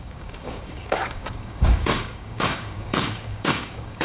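Metal wrench striking a computer again and again: a run of sharp blows about every half second, each with a brief metallic ring, faint at first and loud from about two seconds in.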